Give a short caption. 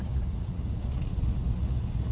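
Metal tags on a small dog's collar jingling in short, scattered bursts as the dog moves about, over a steady low rumble.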